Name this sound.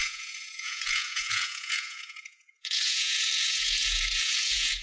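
candy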